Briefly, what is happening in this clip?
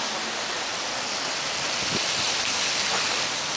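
Steady rushing outdoor noise of a snow-covered city street.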